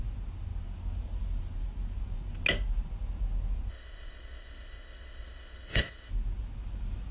A light switch in an old house
flip, light, off, switch, switched, switches, switching, turned, turns